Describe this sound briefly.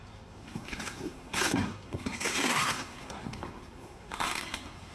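Handling noises as pistols are pushed into the elastic holders of a nylon rifle bag's pistol panel: nylon fabric rustling with scattered knocks and clicks.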